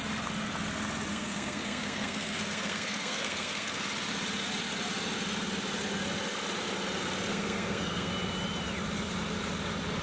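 Vintage Harley-Davidson V-twin motorcycle engines running steadily at low speed as the bikes ride slowly side by side.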